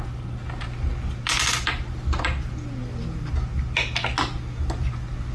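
Wooden toy play-kitchen pieces knocking together: small wooden cups and play cookies clacking as they are handled and set down against a wooden toy coffee maker and tabletop. The taps come singly and in short clusters, the busiest about one and a half seconds in and again around three and a half seconds in, over a steady low hum.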